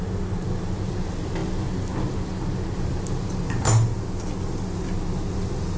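Potato cubes frying in hot oil in a kadai, a steady low hiss, with faint clicks and one sharp knock about four seconds in.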